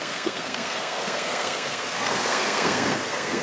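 Small waves washing up and drawing back over a sandy, pebbly beach, a steady hiss of surf that swells a little toward the middle.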